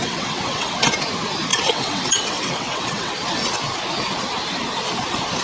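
Stainless steel tongs clinking against small Lodge cast-iron skillets as a baked bun is lifted out. There are about five light clinks, the loudest about two seconds in, over a steady faint background hiss.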